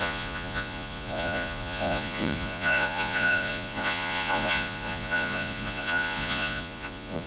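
Toasted oats and nuts poured from a frying pan into a glass mixing bowl: a faint dry rattle of small clicks and hiss from about a second in until near the end, with the glass bowl ringing faintly at a few steady pitches as the grains strike it.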